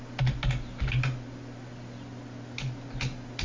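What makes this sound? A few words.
computer keyboard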